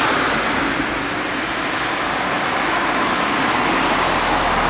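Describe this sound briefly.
A passing motor vehicle.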